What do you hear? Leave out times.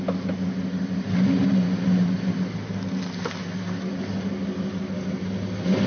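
1994 Jeep Grand Cherokee's engine running at low revs as it crawls over rocks, with a few short knocks along the way.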